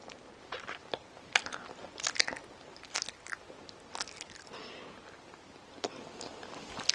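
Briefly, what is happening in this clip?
A child biting and chewing a soft sandwich close to the microphone: quiet, irregular mouth clicks and smacks.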